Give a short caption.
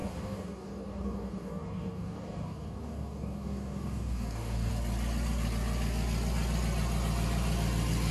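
A straight-piped C5 Corvette Z06's LS6 V8, exhausting through the rear bumper, idling with a deep steady note that grows louder as the exhaust exits come close.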